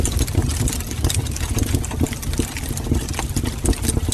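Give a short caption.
Fire burning: a low, steady roar with many sharp crackles and pops, gradually growing quieter.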